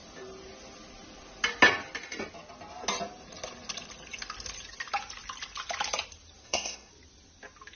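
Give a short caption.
Steel spoon clinking and scraping against a stainless-steel bowl and pan as raw goat blood is scraped into the pan and stirred in.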